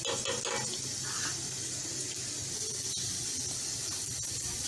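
Chopped garlic sizzling in a little hot ghee in a non-stick frying pan as it lightly browns, with a steady hiss. A silicone spatula stirs through it, with three quick loud scraping strokes in the first second.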